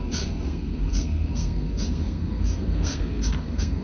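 Pigma MB brush-tip pen drawing quick strokes on paper: a run of short, scratchy swishes, about two or three a second, as long parallel hatching lines are laid down. A faint steady low hum lies underneath.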